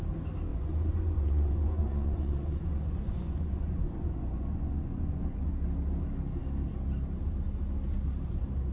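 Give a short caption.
Tofaş car's four-cylinder engine with a loud Konya-style aftermarket exhaust, heard from inside the cabin while driving: the engine note climbs under acceleration and drops at each gear change, several times over.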